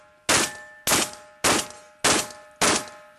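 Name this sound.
shotgun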